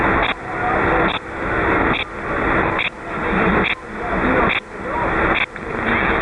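Hiss and static from an 11-metre transceiver's receiver speaker, tuned to 27.520 MHz. The noise pulses regularly, cutting out sharply and swelling back up a little less than once a second, then runs steady near the end.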